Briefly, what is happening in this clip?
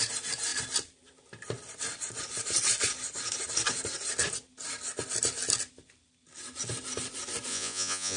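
A hand tool scraping rust off the metal coil frame and ground point of an HEI distributor cap, in rapid back-and-forth strokes.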